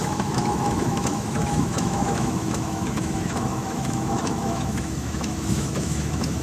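1910 Stanley Steamer's two-cylinder steam engine running as the car drives along, a steady, rapid mechanical clatter.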